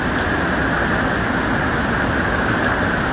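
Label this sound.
rain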